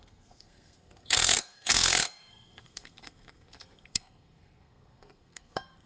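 Cordless impact driver run in two short hammering bursts about a second in, tightening the brake disc bolts into a motorcycle wheel hub, followed by a few light metallic clicks and taps.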